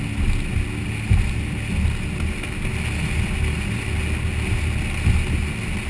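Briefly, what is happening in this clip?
Motorboat engine running steadily under way, heard from on board along with water and wind noise.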